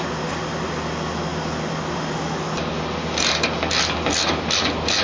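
A screw being driven by hand with a nut driver into the sheet-metal top of an HVAC condensing unit to hold the fan guard grille down, giving a rhythmic scraping about three times a second from about halfway through. A steady low machinery hum runs underneath.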